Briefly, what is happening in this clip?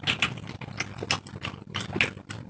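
Close-miked eating sounds of two people eating roti with chickpea curry by hand: irregular wet chewing and lip smacks, a dense run of small clicks with a few louder ones.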